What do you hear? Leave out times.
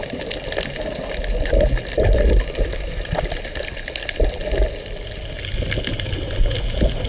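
Underwater ambience.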